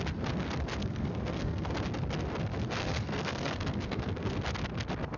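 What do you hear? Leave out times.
Wind buffeting the microphone on a moving motorcycle, a loud, constant rush with rapid flutter, with the Yamaha's engine running underneath.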